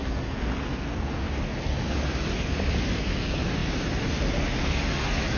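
Steady rushing noise of street traffic and wind during a snowfall, with a car's tyres swishing through wet slush, a little louder toward the end.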